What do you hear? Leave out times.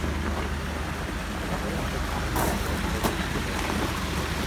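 Steady splashing hiss of water from a pond fountain.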